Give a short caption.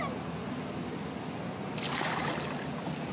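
Pool water splashing and lapping as a toddler paddles and kicks.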